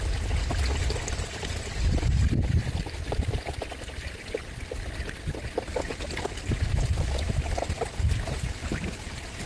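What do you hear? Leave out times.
Steady trickle of water circulating in a koi pond, with a few dull low thumps now and then.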